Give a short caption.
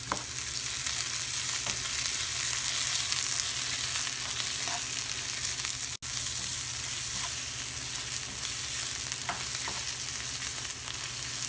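Sliced onions, dried red chillies and garlic cloves sizzling in oil in a frying pan.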